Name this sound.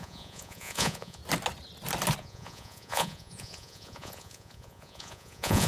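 power tool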